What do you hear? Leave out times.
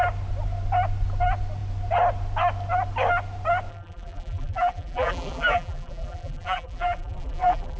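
Pack of beagles baying on a rabbit's scent trail.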